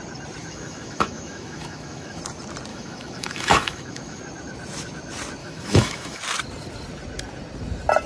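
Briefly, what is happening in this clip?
Scattered sharp knocks and clinks of things being handled, about five spread apart.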